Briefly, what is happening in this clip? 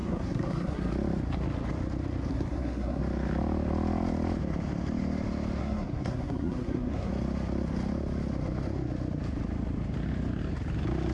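Off-road trail motorcycle engine running as the bike is ridden, its pitch rising and falling with the throttle, with frequent knocks and rattles over the top.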